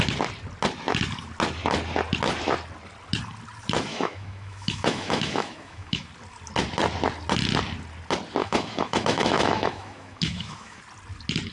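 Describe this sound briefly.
Fireworks display.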